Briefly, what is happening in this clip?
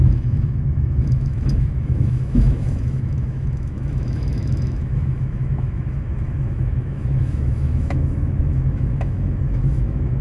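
Steady low rumble of a car's engine and tyres on an uneven road, heard inside the moving car's cabin.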